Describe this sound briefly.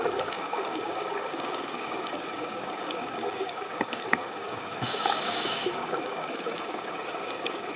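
Scuba regulator breathing underwater.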